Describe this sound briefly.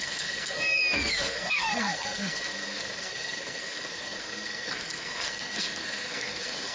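Film soundtrack of a rainy night jungle. A steady high frog-like drone runs throughout.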